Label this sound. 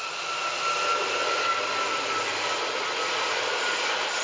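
passenger train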